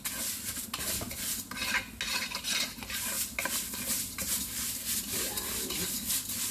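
Wooden spatula stirring and scraping thin vermicelli as it browns in oil in a nonstick frying pan, in repeated short strokes over a light sizzle.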